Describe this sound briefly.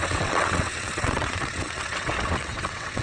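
Wind rushing over the microphone and the low drone of a motor scooter riding along a road.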